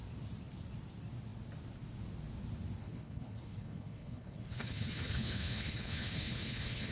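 Plume Veil rebuildable dripping atomizer with dual 22-gauge Kanthal coils at 0.22 ohm, fired during a long draw through a Chuff Enuff drip top: a steady hiss of the coils sizzling and air rushing through, starting about four and a half seconds in, lasting about two and a half seconds and cutting off sharply.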